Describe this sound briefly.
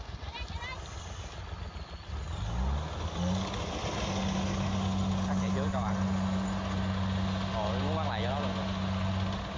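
Diesel engine of a rice-field machine running steadily. A little before the midpoint it slows with a falling pitch and goes quieter.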